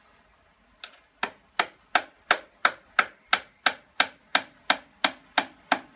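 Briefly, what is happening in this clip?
Hammer striking timber: three quick blows.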